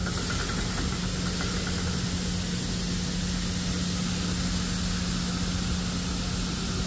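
Shelled corn pouring out of a hopper-bottom grain trailer's opened gate through the dump-pit grate: a steady rushing hiss that sets in just after the start. Beneath it runs a steady low engine hum.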